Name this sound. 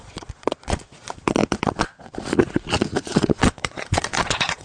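phone case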